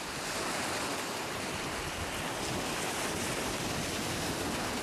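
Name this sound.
wind and waves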